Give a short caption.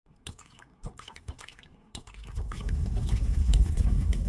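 Liquid fuel dripping drop by drop from a tank tap, in separate small splashes.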